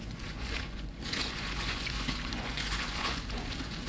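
Aluminium foil food wrapper being crumpled and scrunched in the hands: a crackling crinkle, loudest from about a second in until past the middle.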